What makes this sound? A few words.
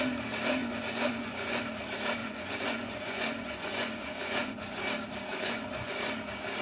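blower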